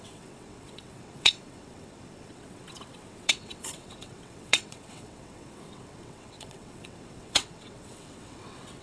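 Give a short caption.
Scattered sharp clicks and knocks from a 1960s Japanese sidecast centrepin reel, an Angler Scout 8-80, being handled: the reel is swung on its foot and its spool and fittings are moved, about a dozen separate clicks in all.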